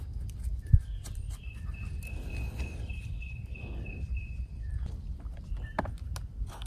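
A high, rapid chirping call repeats about four times a second from about two to five seconds in, over a low rumble on the microphone. Scattered clicks run through it, with a sharp knock about a second in.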